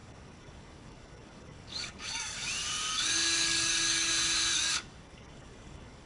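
Cordless drill motor running. A short blip about one and a half seconds in, then it speeds up with a rising whine, runs steadily for about two seconds and stops suddenly.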